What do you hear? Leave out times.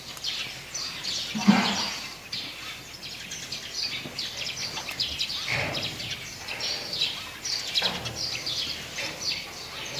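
Hanwoo cattle mooing several times.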